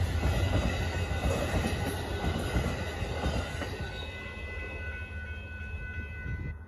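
Amtrak Texas Eagle passenger train rolling past a grade crossing: the rumble and clatter of its bi-level Superliner cars' wheels on the rails, fading as the last car clears and dying away by about six and a half seconds in. A steady high whine runs underneath.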